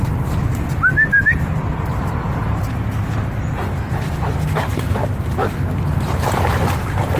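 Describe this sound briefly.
Dogs playing and wading in a shallow stream, with splashing in the water.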